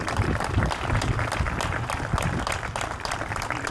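Small crowd applauding, with separate hand claps at an irregular rate over a low rumble.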